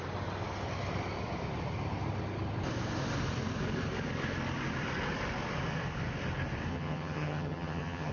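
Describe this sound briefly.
Diesel engines of heavy 8x8 military trucks running steadily as a column of missile-system vehicles drives past, a continuous low rumble. The sound changes abruptly a few times where the footage is cut.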